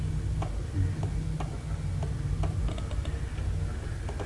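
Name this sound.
ticking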